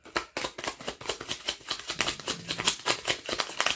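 Tarot deck being shuffled by hand: a rapid, dense patter of card clicks that starts a moment in and keeps going.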